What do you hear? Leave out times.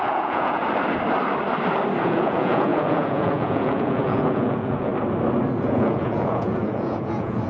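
Jet noise from a formation of MiG-29 fighters passing overhead, each with twin RD-33 turbofans.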